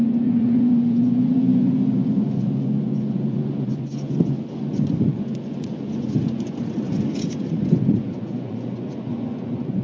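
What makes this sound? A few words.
wind, owl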